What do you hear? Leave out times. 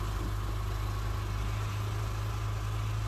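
A Philippine tricycle's motorcycle engine running steadily, heard from inside the sidecar.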